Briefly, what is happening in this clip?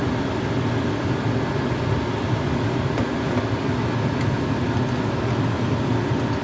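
Steady hum and rush of a fan running, unchanging throughout.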